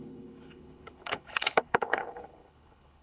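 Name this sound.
rifle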